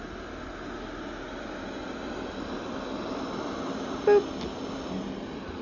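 Kyvol Cybovac E30 robot vacuum running on carpet, a steady motor hum that grows louder as it comes closer. About four seconds in, a short, loud pitched sound cuts in briefly.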